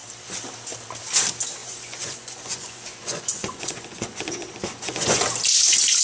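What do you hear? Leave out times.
Coolant dripping and splashing out as hoses are pulled off their fittings on the water pump and thermostat housing, with small clicks of the hoses and clamps being handled.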